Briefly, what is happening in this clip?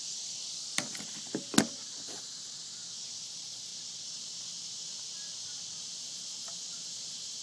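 Steady high-pitched chorus of insects, crickets or the like.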